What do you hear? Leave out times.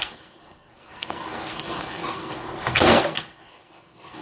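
Hand staple gun firing staples through upholstery fabric.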